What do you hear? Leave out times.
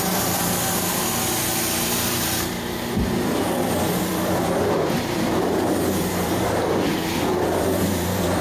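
Carpet-cleaning extraction wand pulling air and water up from the carpet with a steady suction noise over a constant machine hum.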